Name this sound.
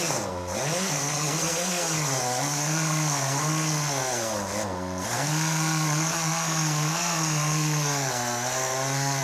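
chainsaw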